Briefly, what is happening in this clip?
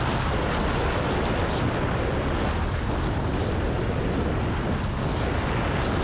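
Steady, loud running noise of a vehicle in motion, with no distinct engine note standing out, heaviest in the low end and constant throughout.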